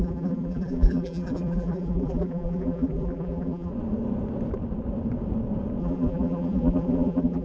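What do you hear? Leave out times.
Steady wind rushing over the microphone of a bicycle's camera at racing speed, mixed with the hum of tyres on the road.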